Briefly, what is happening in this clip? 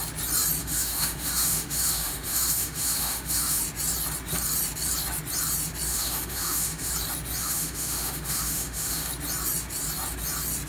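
Steel knife blade (ATS-34/154CM) being stroked back and forth across a wet Venev bonded diamond sharpening stone, a steady rasping scrape in evenly repeated strokes.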